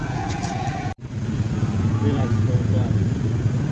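Outdoor ambience of people talking in the background over a steady low rumble, such as traffic. The sound breaks off abruptly about a second in at an edit, then resumes.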